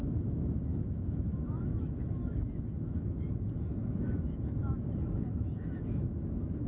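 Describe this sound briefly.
Steady low rumble inside the cabin of a Boeing 737-700 on its takeoff roll, its CFM56-7B turbofans at takeoff power and the wheels running on the runway, carrying on as the airliner lifts off.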